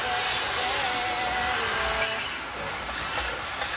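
Electric drill running steadily as it bores into a concrete wall to fix a bracket, stopping with a click about two seconds in.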